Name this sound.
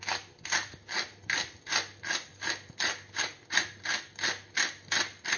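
pepper mill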